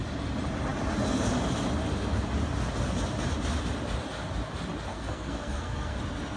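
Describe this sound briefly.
Autorack cars of a CSX freight train rolling past at close range.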